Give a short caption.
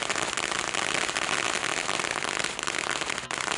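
Black Cat Illuminati ground fountain firework burning: a steady spraying hiss packed with dense, rapid crackling from its crackling stars.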